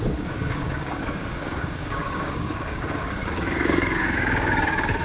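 Hero Xpulse 200 4V single-cylinder motorcycle running steadily while being ridden, a dense low rumble with a faint higher whine that comes in about one and a half seconds in.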